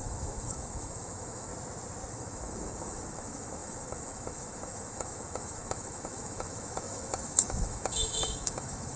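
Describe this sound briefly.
Steady high-pitched insect chirring in the background.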